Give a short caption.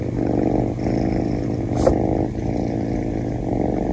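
Ginger kitten purring continuously, the purr pulsing in a regular rhythm with each breath in and out.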